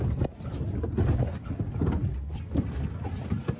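A vehicle's engine running, with a steady low rumble and scattered knocks.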